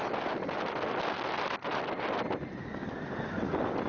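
Wind rushing over the microphone of a rider on a moving steel roller coaster, mixed with the train's running noise on the track; loud and steady, easing a little in the second half.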